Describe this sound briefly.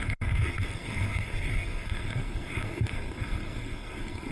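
Skis sliding and swishing through soft snow, with scattered sharp clicks and knocks.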